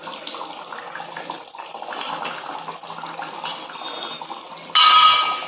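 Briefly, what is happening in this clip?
Curry gravy simmering in a steel kadhai on a gas stove, a steady bubbling hiss.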